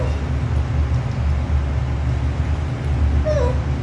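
Baby macaque giving two short, high squeaks that dip in pitch, one at the start and another about three and a half seconds later, over a steady low hum.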